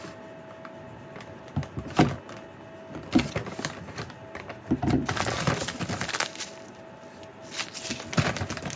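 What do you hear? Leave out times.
Brown paper bag rustling and crinkling in irregular bursts as vegetables and plastic-wrapped packets are lifted out and set down on a countertop, with light knocks.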